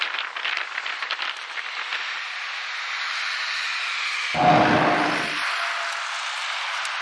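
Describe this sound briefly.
Wind buffeting the microphone beside a main road, with road traffic passing. Low rumbling gusts come at intervals.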